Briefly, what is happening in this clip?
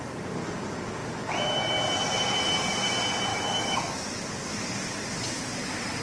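Mini UV flatbed printer at work, with a steady machine hum.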